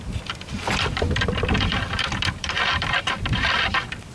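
A dry cloth patch on a thin cleaning rod rubbing as it is pushed down and worked in the bore of an 1853 Enfield rifle-musket: an irregular scratchy rubbing with small clicks as the rod knocks against the barrel. This is the final dry patch of the bore cleaning, run after a very wet one.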